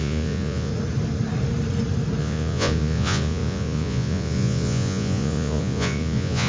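Metal spatulas scraping and clacking on a flat-top griddle a few times as cheese-topped chopped steak is scooped up, over a steady low rumble of kitchen noise.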